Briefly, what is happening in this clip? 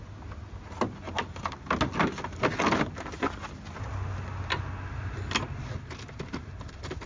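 Light clicks and metal clinks of hand tools, a 10 mm socket on an extension and a Phillips screwdriver, working the screws and bolts of a scooter's rear body panels.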